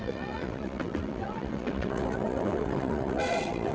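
Miniature steam locomotive's whistle giving one short, loud blast about three and a half seconds in, over the steady running noise of the train on the track.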